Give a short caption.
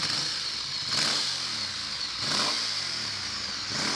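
Ducati Multistrada's V-twin engine idling steadily.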